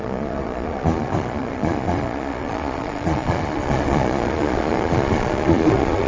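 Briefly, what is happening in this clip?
Hankyu 5300 series electric train accelerating out of an underground station.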